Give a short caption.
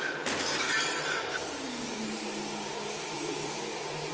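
Droning ambient soundtrack: steady low held tones over a constant hiss.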